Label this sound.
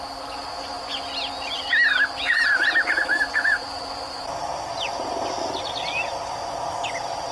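songbird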